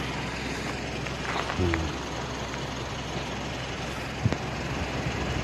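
Steady low hum and hiss of a running vehicle, with a short murmured voice about one and a half seconds in and a single click near the end.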